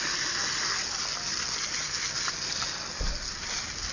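A garden hose's spray nozzle running a steady jet of water onto gravel, washing down a dog run. A brief low bump comes about three seconds in.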